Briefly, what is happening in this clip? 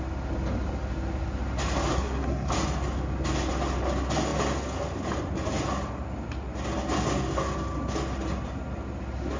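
Posch K-650 Vario firewood processor running with a steady low hum, while freshly split logs clatter down a metal chute and drop into a steel-mesh crate at irregular intervals.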